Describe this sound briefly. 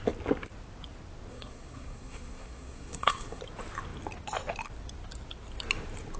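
Close-miked eating: bites and chewing of Kyoho grape jelly and soft mochi. Many short mouth clicks come at irregular intervals, with no talking.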